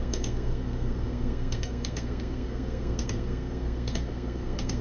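A dozen or so faint, sharp clicks, some in quick pairs, as the sum 200 divided by 500 is entered into an online calculator on a computer, over a low steady hum.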